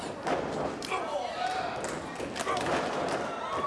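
Wrestlers' strikes and bodies hitting a wrestling ring's mat: several sharp thuds and slams, over shouting voices.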